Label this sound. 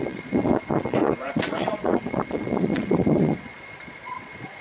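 speech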